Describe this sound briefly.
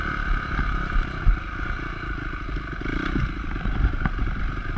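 Honda CRF250X dirt bike's single-cylinder four-stroke engine running steadily while riding, with frequent knocks and rattles from the bike over rough trail, heard through a bike-mounted camera.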